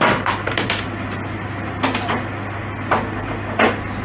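A few scattered knocks and clicks from a plastic gaming keyboard and its cable being handled, the loudest about a quarter second in.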